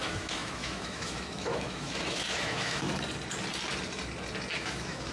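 Plastic Thomas & Friends Trackmaster toy trains moved along plastic track: a run of small plastic clicks and knocks, louder around two seconds in.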